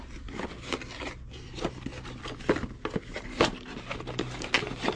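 A small cardboard box being opened by hand, its flaps and the plastic-bagged parts inside rustling and crinkling in short, scattered bursts.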